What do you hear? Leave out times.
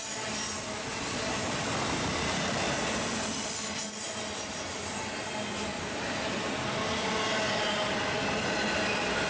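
Loaded double-stack intermodal well cars rolling past on steel rails, a steady loud rumble and clatter of wheels. Several high steady wheel-squeal tones ring over it.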